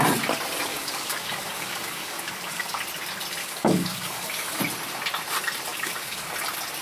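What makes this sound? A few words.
cylinder head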